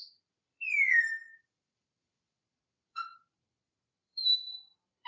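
African grey parrot whistling: about six short separate whistles, the first sliding up, the second sliding down, then shorter high notes, with two close together near the end.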